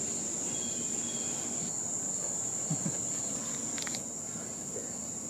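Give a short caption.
Steady high-pitched insect chorus outdoors.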